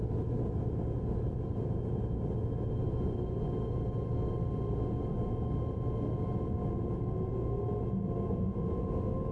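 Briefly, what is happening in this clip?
Keihan 13000 series electric train running, heard from on board: steady rumble of wheels on rail with a constant high tone from its Toyo IGBT VVVF inverter.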